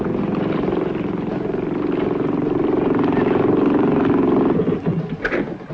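Outboard motors of small river assault boats running at speed, a loud steady engine drone that falls away about four and a half seconds in. A short sharp noise follows about half a second later.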